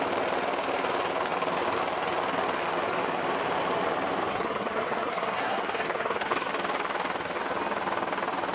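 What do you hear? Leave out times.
Helicopter flying low overhead, its rotor and engine a loud, steady drone.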